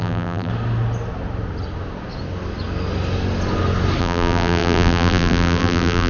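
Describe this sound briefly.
Road traffic passing close by, vehicles going past one after another over a steady low rumble, with three loud swells as they pass.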